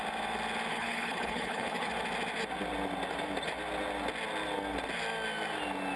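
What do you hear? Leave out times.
Dacia Duster No Limit race car's engine heard from inside the cockpit, running hard under load.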